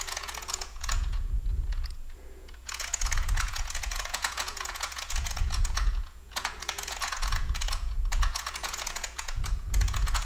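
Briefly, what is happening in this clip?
Typing on a computer keyboard: quick runs of key clicks broken by short pauses.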